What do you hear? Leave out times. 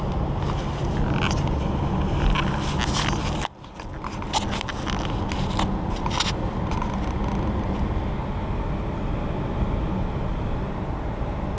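Steady road and engine noise inside a moving car's cabin.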